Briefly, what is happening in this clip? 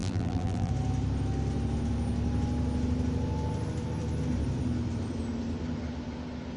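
Alexander Dennis Enviro400 double-decker bus heard from inside, pulling hard with its engine thrashing and a squeal that rises steadily in pitch.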